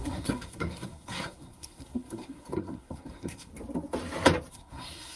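Racing pigeons cooing, with scattered knocks and rustles and one sharp knock about four and a half seconds in.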